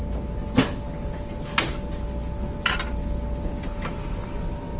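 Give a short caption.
Steady low rumble of the ferry's machinery with a faint steady hum on top, broken by a few sharp clinks of serving tongs and a ladle against metal buffet trays and dishes.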